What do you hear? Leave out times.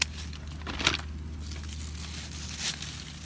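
Garden shears snipping through purple coneflower stems.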